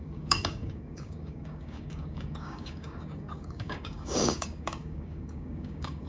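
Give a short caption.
Close-miked chewing of chicken biryani eaten by hand, with wet mouth smacks and short clicks scattered throughout, over a steady low background hum.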